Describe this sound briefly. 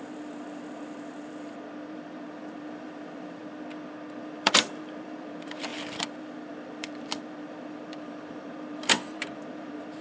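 5.25-inch drive of an Epson SD-800 floppy unit running a random verify.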